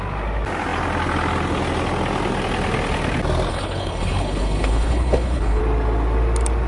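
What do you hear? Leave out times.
Belarus 820 tractor's four-cylinder diesel engine running steadily under load while pulling a mounted plow through the soil. Its pitch and level shift abruptly a few times.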